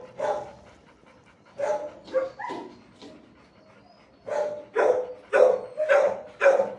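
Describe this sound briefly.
Dogs barking in a shelter's hard-walled kennel room, the barks ringing off the walls.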